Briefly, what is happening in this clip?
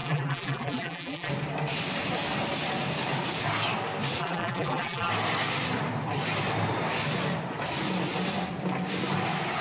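Gas-fired flame effects of the Mirage's artificial volcano erupting: a loud, continuous rushing noise with crackles running through it, as the flames burst up again and again.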